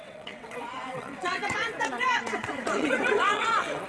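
Chatter of several voices talking and calling out at once, overlapping, growing louder from about a second in.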